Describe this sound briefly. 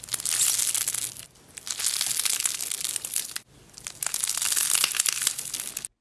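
Hands pressing and kneading pink slime, making a dense run of crackly, crushing noises.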